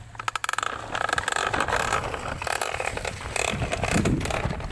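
Plastic wheels of a large toy dump truck rolling over gravel and grit, a dense run of irregular clicks and scraping over a low rumble.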